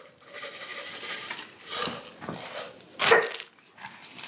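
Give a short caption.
Raw whole chickens being handled and set into pans: irregular rustling and plastic crinkling with soft knocks.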